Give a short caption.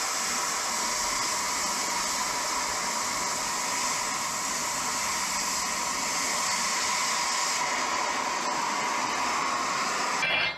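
Oxy-fuel cutting torch blowing through steel plate.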